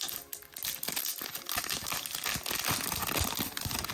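Foil trading-card booster pack crinkling and tearing as it is ripped open and the cards are pulled out, in a dense run of irregular crackles.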